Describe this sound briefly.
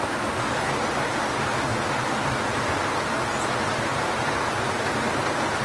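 Steady rain falling, an even hiss with no breaks.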